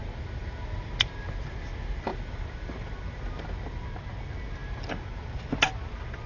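Sharp plastic clicks and taps as a wiring harness connector and car door trim pieces are handled, a few seconds apart and loudest about five and a half seconds in, over a steady low rumble.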